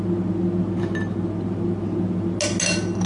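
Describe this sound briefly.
A metal spoon clinking against a drinking glass as raisins are spooned in.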